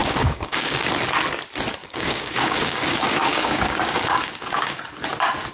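Clear plastic bag crinkling and rustling irregularly as it is handled and opened.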